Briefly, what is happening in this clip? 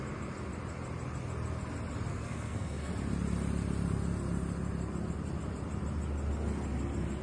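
Road traffic crossing a bridge.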